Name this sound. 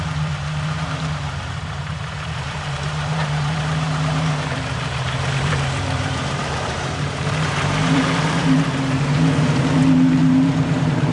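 jeep engine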